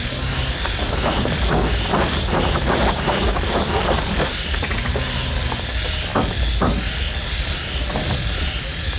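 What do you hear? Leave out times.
A steady night chorus of frogs calling.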